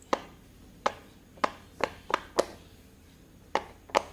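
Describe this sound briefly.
Silicone Pop It fidget toy having its bubbles pressed in by finger: about twenty sharp pops, some in quick runs of three or four, with short pauses between.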